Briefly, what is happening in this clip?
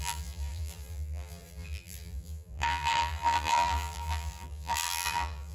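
A ratchet wrench clicking in short runs as the oil drain plug in the pan is screwed in.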